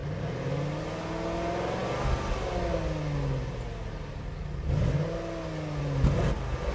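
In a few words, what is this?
car engine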